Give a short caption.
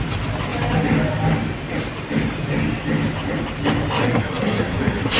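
Blue ballpoint pen writing on paper: faint scratching strokes.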